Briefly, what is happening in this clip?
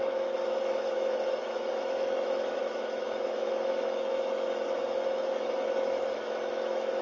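Milling machine side-milling a metal block with an end mill.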